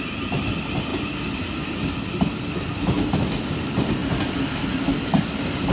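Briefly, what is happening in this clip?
Thameslink Class 700 electric multiple unit running along the platform.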